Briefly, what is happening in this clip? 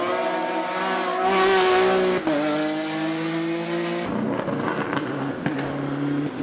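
Rally cars at full throttle, one after another, their engine pitch climbing and dropping again and again through gear changes and lifts for corners.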